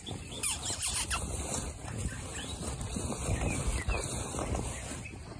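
Six-week-old puppies at play, with small high squeaks and whines and a cluster of sharp yips about a second in.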